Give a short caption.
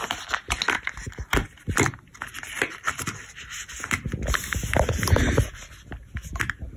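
Paper and cardboard packaging being handled and pulled apart.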